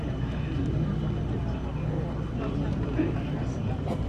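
Indistinct voices and crowd murmur over a steady low hum.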